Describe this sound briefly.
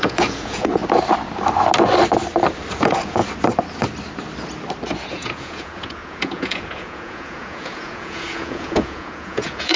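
Irregular clicks, taps and knocks of hand tools and plastic trim in a car dashboard as an old aftermarket head unit is worked loose for removal.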